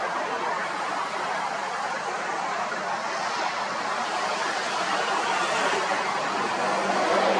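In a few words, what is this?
traffic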